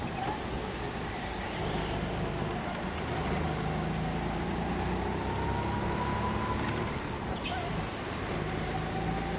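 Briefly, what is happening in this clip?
Go-kart engine heard from onboard, its pitch climbing as the kart accelerates and dropping off into each corner, over and over around the lap.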